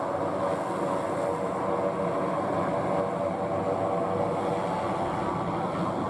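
Basler BT-67 turboprop DC-3's twin turboprop engines running as it taxis past: a steady, loud propeller and turbine drone.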